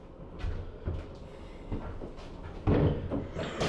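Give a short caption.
Rapid, rhythmic scrubbing strokes on tiled bathroom wall grout.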